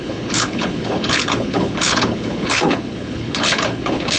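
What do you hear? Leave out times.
Hand ratchet tightening a bolt on a newly fitted exhaust.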